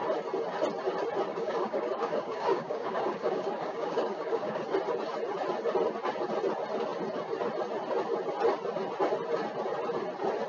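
Stationary exercise bike whirring steadily as it is pedalled at a light, even load.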